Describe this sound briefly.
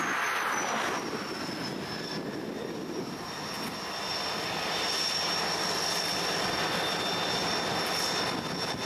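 Several diesel freight locomotives approaching and passing close by, their engines running with a steady drone that grows louder as they near.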